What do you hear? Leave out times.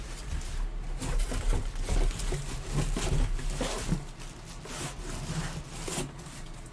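Handling noise of a plastic-wrapped football helmet and its cardboard display box: the plastic crinkles and the cardboard scrapes and bumps as the helmet is set into the box.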